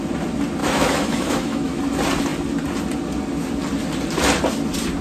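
Steady hum of the inflatable paint booth's blower fan keeping it inflated, with several bursts of rustling fabric and plastic sheeting as a plastic-wrapped mesh door panel is pulled down and shaken loose.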